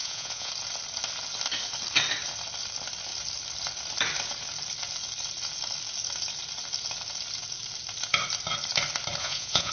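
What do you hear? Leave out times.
Fenugreek seeds and curry leaves sizzling steadily in hot coconut oil in a clay pot, the seeds spluttering as they brown.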